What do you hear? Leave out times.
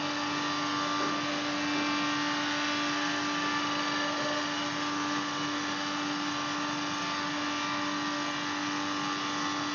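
FBST-220 milling and sawing machine running under load as a timber is fed through and cut, a steady loud machine drone with a strong constant hum.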